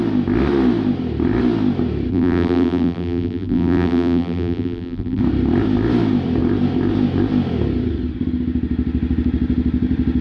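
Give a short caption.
Jawa 42's single-cylinder engine running through aftermarket SC Project exhaust mufflers, loud, with a deep bass note.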